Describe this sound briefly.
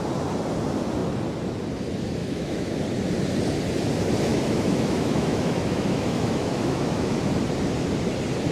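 Ocean surf on a sandy beach.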